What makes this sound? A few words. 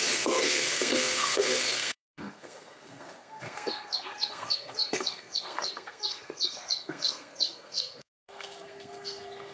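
spatula, birds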